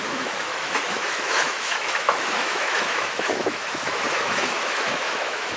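Seawater sloshing and splashing among the concrete tetrapods of a breakwater: a steady wash with small irregular splashes.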